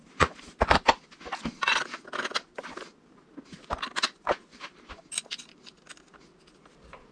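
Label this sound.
screwdriver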